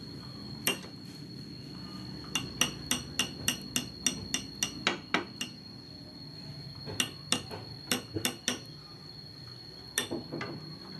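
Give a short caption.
Metal hand tools working the valve-cover bolts of a Honda Revo Absolute engine, and the cover being pulled off: sharp metallic clicks and clinks in quick runs of several at a time.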